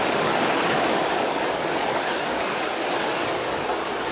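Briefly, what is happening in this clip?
Waves washing on the shore.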